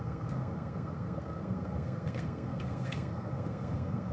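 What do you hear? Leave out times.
A steady, low mechanical hum.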